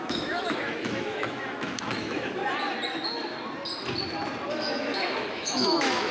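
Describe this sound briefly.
A basketball dribbled on a hardwood gym floor, with sneakers squeaking and players and spectators talking and calling out, all echoing in the gym.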